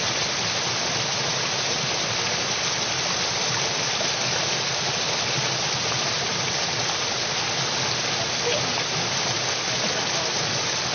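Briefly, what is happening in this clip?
Water running steadily in an irrigation channel, pouring out of a culvert under a small stone bridge.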